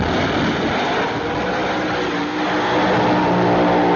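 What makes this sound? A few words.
race car engine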